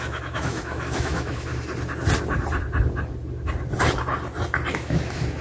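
A dog panting in quick, short breaths with its mouth open, with the scuffle and rustle of two dogs wrestling on a bedspread.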